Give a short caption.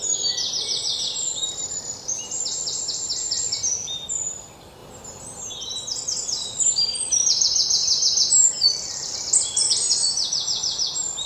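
Birds singing.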